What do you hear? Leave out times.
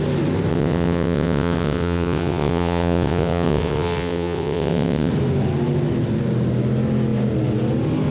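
Engines of several rear-wheel-drive demolition derby cars running at once, revving up and down over one another as the cars drive and maneuver.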